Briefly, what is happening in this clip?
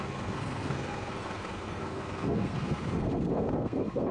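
Subaru Legacy B4 2.0i B-Sport's EJ20 flat-four idling, heard at the exhaust tailpipe.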